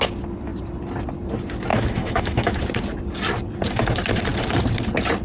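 Wire whisk beating thick pastry cream with whipped-cream powder in an enamel saucepan: irregular soft taps and clicks of the whisk against the pot, sparse at first and busier from about one and a half seconds in.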